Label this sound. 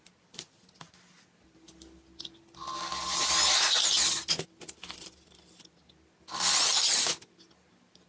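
electric drill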